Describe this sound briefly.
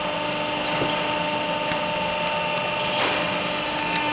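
Barwell ECO5HPlus rubber preforming machine running while producing silicone O-ring preforms: a steady machine hum with a few short clicks and hisses.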